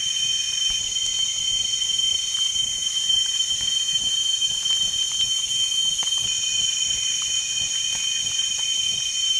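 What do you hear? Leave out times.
Chorus of tropical forest insects calling together: several steady, high-pitched shrill tones overlapping without a break, with a few soft crackles from a small wood fire.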